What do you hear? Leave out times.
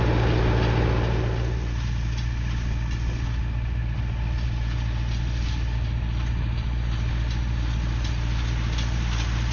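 Massey Ferguson 178 tractor's diesel engine running steadily while driving a New Holland 317 hay baler.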